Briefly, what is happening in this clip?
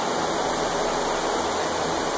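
Steady, even rushing noise of greenhouse ambience, with no distinct events and no change.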